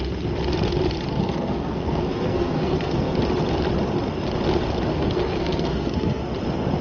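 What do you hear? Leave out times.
Wind rushing over an action camera's microphone, mixed with the tyres rumbling and the bike rattling on a loose gravel track as a mountain bike descends at about 30 to 35 km/h. The noise is loud and steady throughout.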